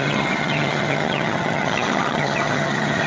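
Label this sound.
birds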